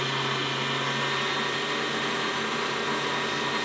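Optimum benchtop metal lathe running steadily as the tool faces the end of an aluminium bar: an even hum with a higher whine from the spindle drive.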